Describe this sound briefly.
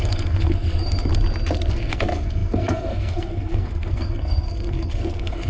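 Wind buffeting on the microphone and tyre rumble from a bicycle being ridden on the road, a steady low rumble throughout.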